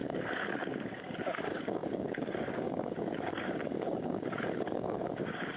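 Water sloshing and splashing around a sit-on-top kayak as a man in the water holds on beside it; a steady, rough wash of water noise.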